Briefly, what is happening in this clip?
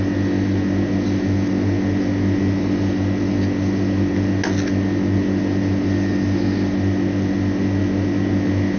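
Steady hum of a small motor running: a low drone with a faint high whine, unchanging throughout.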